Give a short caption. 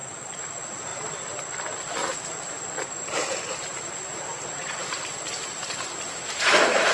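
Steady high-pitched drone of insects, with the water of a pool splashing as macaques swim through it.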